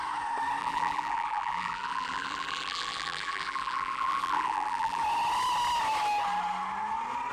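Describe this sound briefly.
A car doing donuts: the spinning tyres give one continuous, slightly wavering screech.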